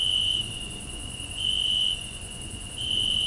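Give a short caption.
Crickets chirping.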